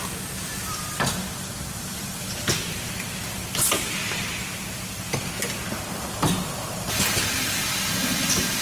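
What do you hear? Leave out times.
Pneumatic assembly machine cycling.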